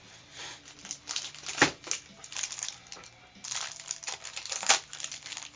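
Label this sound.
plastic packaging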